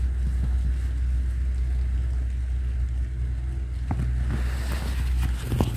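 A steady low rumble. About four seconds in, a rustling hiss and a few footsteps on grass join it, and the rumble drops away just before the end.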